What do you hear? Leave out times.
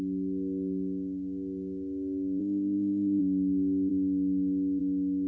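Feedback drone from the Empress ZOIA Euroburo's Feedbacker patch, a reverb fed back into itself through a chain of bell filters, a ring modulator and other processing. Several low, steady sine-like tones sound together, some of them gently pulsing.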